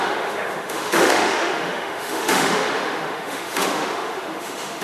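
Squash rally: the ball struck by rackets and smacking off the court walls, sharp echoing thwacks about every second and a half.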